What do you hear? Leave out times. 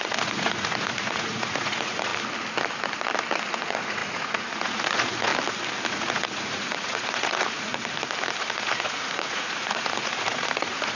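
Steady rain, with many separate drops striking a surface.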